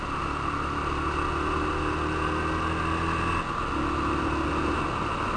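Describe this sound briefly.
Motorcycle engine pulling out of a bend under a steady hiss of wind.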